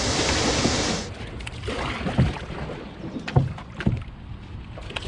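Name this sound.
waterfall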